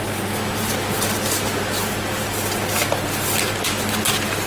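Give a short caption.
A sheet of paper being handled and folded by hand.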